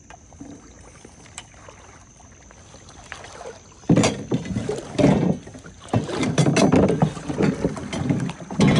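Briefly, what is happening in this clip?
Water sloshing and splashing as a person wades in shallow water in waders, with scattered knocks of PVC pipe and gear against a floating tub.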